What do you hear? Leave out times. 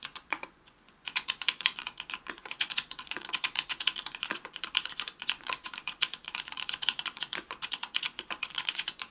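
Steady fast typing on an Octagon V3 mechanical keyboard with stock, unlubricated Everglide Amber Orange 58 g linear switches in an aluminium plate, under GMK keycaps: a rapid stream of keystroke clacks broken by a few short pauses.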